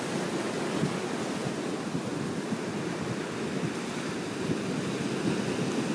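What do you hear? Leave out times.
Ocean surf breaking and washing against a rock jetty: a continuous rush of waves with a few sharp thumps, and wind buffeting the microphone.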